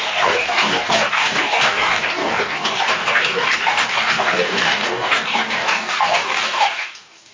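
Shallow soapy water in a bathtub being swished around by hand, a continuous splashing and sloshing that stops about seven seconds in.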